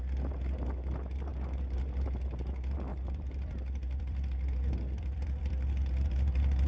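Ultra4 race car's engine idling with a steady low rumble, growing louder near the end, with people's voices in the background.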